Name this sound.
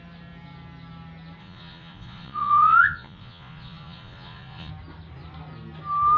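whistle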